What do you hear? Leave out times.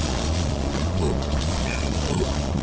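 City traffic at a standstill: a steady low hum of idling engines.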